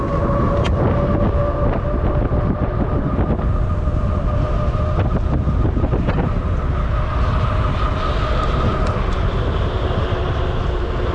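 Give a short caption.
Wind buffeting the microphone of a moving electric ride, over the steady whine of an electric hub motor that drifts slowly in pitch with speed.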